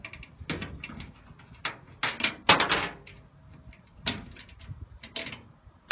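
Irregular sharp clinks and knocks of thumb screws being unscrewed and a mount being lifted off the aluminium gunwale of a canoe, metal on metal; the loudest knocks come about two and a half seconds in.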